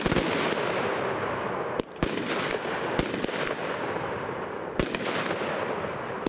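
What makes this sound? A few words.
fireworks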